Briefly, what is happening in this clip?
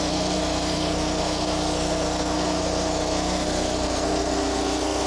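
A jet wash (pressure washer) running steadily.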